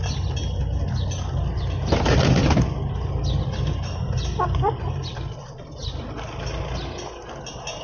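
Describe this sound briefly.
Aseel chickens in a yard.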